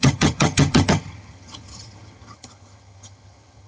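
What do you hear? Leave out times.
Soap-making tools and a wooden loaf mold being handled at the bench.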